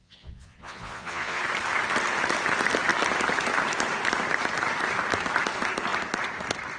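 Theatre audience clapping, starting about half a second in and stopping just before the end.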